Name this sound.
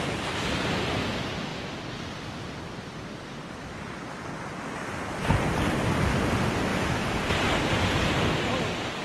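ocean waves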